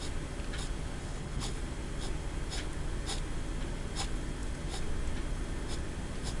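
Ballpoint pen scratching on paper in short, quick shading strokes, quiet and irregular, about two strokes a second.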